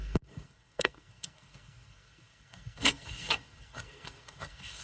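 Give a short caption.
Utility-knife blade cutting through thick paper on a wooden table: short, separate scratchy strokes and clicks.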